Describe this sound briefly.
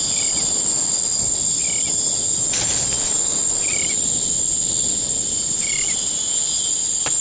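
Insects trilling in one steady, high-pitched drone.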